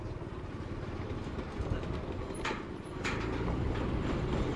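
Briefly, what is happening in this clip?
Scooter riding across a steel-decked suspension bridge: the small engine runs steadily under a rattling clatter from the deck slats beneath the wheels.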